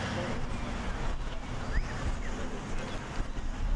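Wind buffeting the camera microphone: a loud, gusty low rumble that jumps up about half a second in and carries on.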